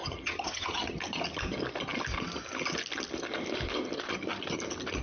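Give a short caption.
Close-miked eating of cold spicy bibim-myeon noodles: continuous wet chewing and lip smacking.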